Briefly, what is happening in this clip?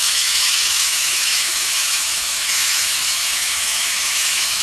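Hot oil crackling and spitting in a frying pan.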